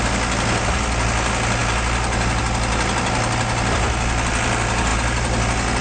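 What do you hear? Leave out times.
Engine of a trailer-mounted concrete mixer pump running steadily at a constant speed.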